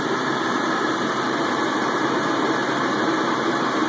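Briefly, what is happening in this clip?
Bethlehem Barracuda glassblowing bench torch running with a steady hiss while glass is worked in its flame.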